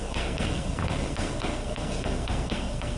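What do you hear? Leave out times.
Chalk writing on a blackboard.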